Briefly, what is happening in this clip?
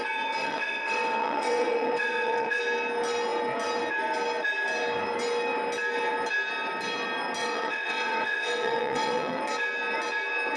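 Temple bells ringing without pause, struck over and over in quick succession, their tones sounding on steadily.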